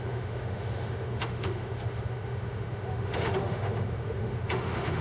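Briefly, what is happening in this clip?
Sony MHC-ZX30AV five-disc CD changer mechanism running on its newly replaced belts, whirring with a few irregular clicks as it moves the discs and loads one, over a steady low hum.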